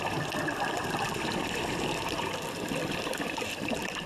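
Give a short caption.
Underwater ambience from a scuba diver's regulator.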